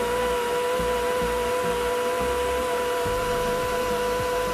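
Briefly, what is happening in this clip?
The air motor of a Dodds C48J drawer clamp runs steadily with an even whine, driving the ball screw as the clamp column travels closed.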